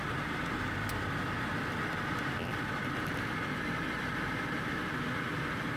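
Steady noise inside a car's cabin with its engine running, in slow traffic. A faint click comes about a second in.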